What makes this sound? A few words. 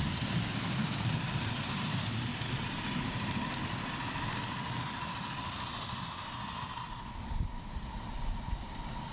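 miniature train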